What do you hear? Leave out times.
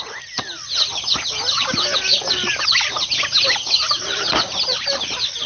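A flock of chickens clucking and chirping steadily as they feed.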